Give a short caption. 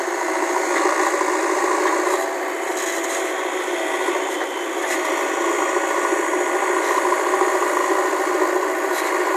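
JCB 3DX backhoe loader's diesel engine running steadily under load as the machine drives and works its backhoe arm, with occasional short rattles and clanks from the arm and bucket.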